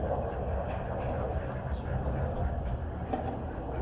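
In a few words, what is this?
background rumble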